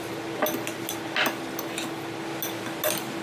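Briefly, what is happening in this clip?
Metal forks clicking and tapping against white ceramic bowls, in irregular sharp ticks, a few louder than the rest, as a dough patty is dipped in beaten egg and turned in bread crumbs. A faint steady hum lies underneath.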